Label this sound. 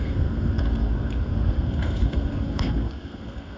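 click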